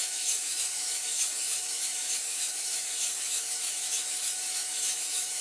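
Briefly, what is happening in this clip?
Cormorant CR600 Electric drum coffee roaster running steadily mid-roast: an even rush of the fan and drum motor with a constant hum, and a dry, grainy rustle of coffee beans tumbling in the turning drum. The beans are still in the drying stage, around 110 °C, well before first crack.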